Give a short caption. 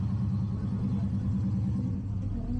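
A car engine running with a low, rapidly pulsing exhaust note.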